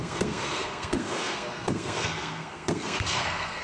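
Aerial firework shells bursting overhead: about seven sharp bangs at irregular intervals, a few close together, over a steady crackling hiss.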